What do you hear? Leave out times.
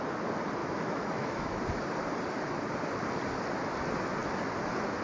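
Steady rushing of the River Dee's flowing water.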